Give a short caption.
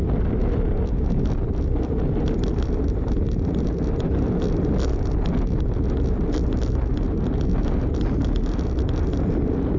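Wind buffeting a handlebar-mounted GoPro Hero5 Black's microphone on a road bike riding at about 15 mph: a loud, steady low rumble, with scattered faint clicks from road vibration.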